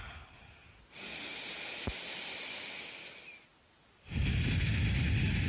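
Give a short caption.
A woman's slow, audible breathing: three long breaths with short pauses between them.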